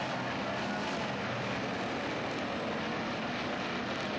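A field of street stock race cars running together on a dirt oval, their engines blending into one loud, steady drone.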